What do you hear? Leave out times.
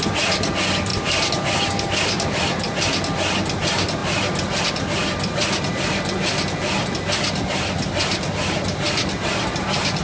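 High-speed SMT pick-and-place machine placing LEDs onto tube-light boards.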